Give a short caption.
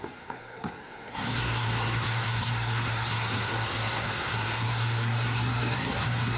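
Electric toothbrush running with a steady buzz as its head scrubs a circuit board clean.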